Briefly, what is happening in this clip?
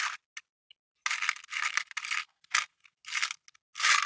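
Metal parts and hardware being handled and scraped against each other: a string of short, irregular scrapes and clicks.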